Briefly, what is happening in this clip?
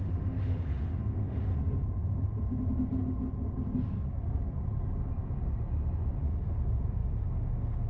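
Class 59 diesel locomotive, with its two-stroke EMD V16 engine, running steadily as it hauls a loaded freight train slowly: a continuous low rumble heard from the cab.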